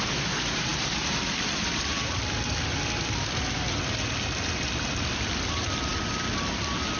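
Steady rushing noise, with faint thin whistling tones now and then.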